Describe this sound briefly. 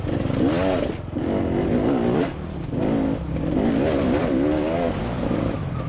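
Dirt bike engine running off-road, the revs rising and falling again and again as the rider works the throttle over a rocky trail, with scattered knocks from the rough ground.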